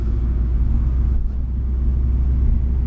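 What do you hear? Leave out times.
Renault Mégane RS's 1.8-litre turbocharged four-cylinder engine pulling under acceleration, its note climbing in pitch.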